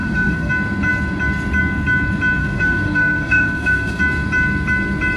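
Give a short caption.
Freight train tank cars rolling past with a steady low rumble of wheels on rail. A grade-crossing bell rings steadily over it in quick, even strokes.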